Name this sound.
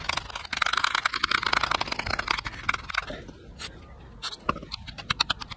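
switch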